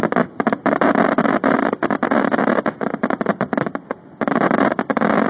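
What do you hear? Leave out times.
Aerial fireworks finale: a rapid volley of bangs and crackling bursts.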